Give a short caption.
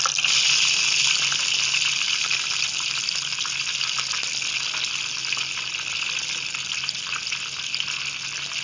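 Tomato halves frying in hot oil in a wide pan.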